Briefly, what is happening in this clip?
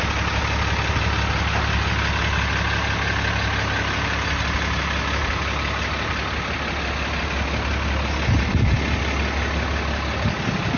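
Cummins 6.7 L turbo diesel of a Ford F750 bucket truck idling with a steady low hum.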